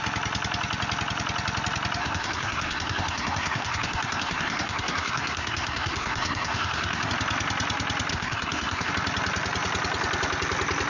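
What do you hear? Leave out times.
Công nông farm truck's single-cylinder diesel engine running steadily with a fast, even beat, growing gradually louder.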